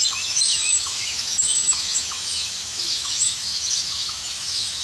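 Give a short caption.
Woodland birdsong: many birds chirping and whistling together in a dense dawn-chorus ambience over a steady high hiss.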